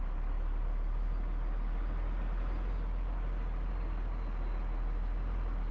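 Loaded Scania truck's diesel engine and tyres, heard inside the closed cab as a steady low drone with road noise.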